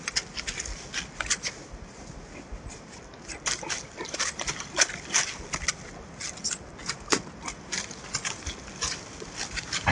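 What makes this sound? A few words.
deer footsteps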